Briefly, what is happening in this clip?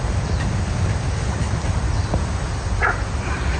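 Outdoor riverbank ambience: a steady low rumble.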